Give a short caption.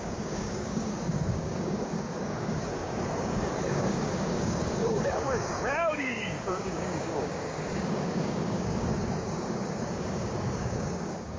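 Whitewater rapids rushing around an inflatable raft: a steady, even noise of churning river water.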